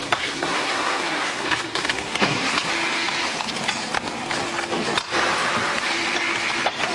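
Playing cards rapidly slapped, flicked and rustled by gloved hands as they are sorted, with many quick clicks, over a steady hum that comes and goes.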